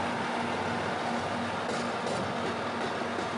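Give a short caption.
JR East KiHa E130 diesel railcar passing and drawing away: its wheels clack over rail joints and a steel girder bridge while the diesel engine hums steadily, all fading as the train recedes.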